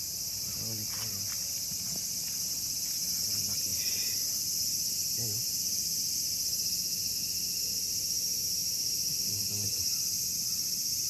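A chorus of insects makes a dense, steady high-pitched buzz that does not change throughout.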